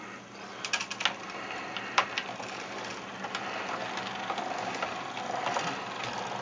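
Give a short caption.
O scale model train running along the track: a steady mechanical whir of the motor and gears with scattered clicks from the wheels and track.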